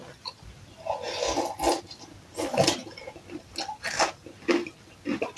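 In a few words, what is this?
chewing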